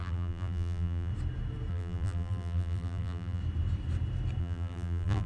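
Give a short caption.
Light clicks and taps from handling an Apple Watch magnetic charging cable and its packaging tray.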